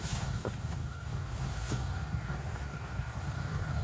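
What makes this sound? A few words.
pickup truck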